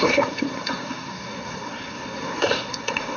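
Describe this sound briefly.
Water poured into a pressure cooker of washed rice.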